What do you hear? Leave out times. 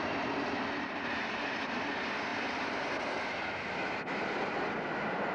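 Passenger train passing at speed: a loud, steady rushing noise of engine and wheels on rail.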